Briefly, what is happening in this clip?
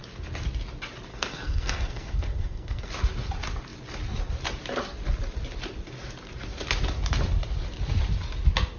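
Paper shipping wrap rustling and crinkling as a potted African violet is unwrapped and handled.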